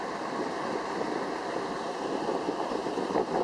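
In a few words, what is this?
boat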